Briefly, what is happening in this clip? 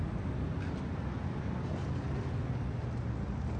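City street ambience: a steady low rumble of road traffic with faint scattered clicks and bustle.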